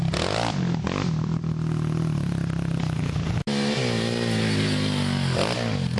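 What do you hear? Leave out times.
Youth race quad (ATV) engines running hard on a dirt trail, their pitch rising and falling with the throttle as riders come through. Several quads are heard in turn.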